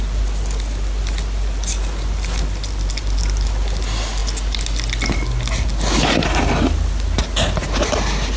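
Hedgehog chewing soft fruit, a faint run of small wet smacks and clicks that grows busier and louder about halfway through, over a low steady hum.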